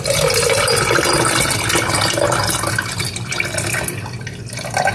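Hot lavender tea poured from a pot through a plastic mesh strainer into a glass pitcher holding ice and lemon juice: a splashing stream of liquid that starts abruptly and thins out over the last couple of seconds.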